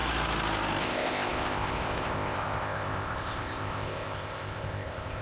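Mahindra Arjun Novo 605 DI 4x4 tractor's diesel engine running steadily under load as it pulls a tine cultivator through the soil, fading slightly over the few seconds.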